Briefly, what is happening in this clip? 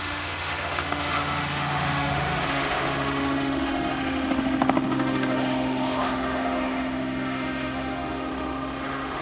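A small two-bladed crop-dusting helicopter flying low passes, its rotor and engine running steadily.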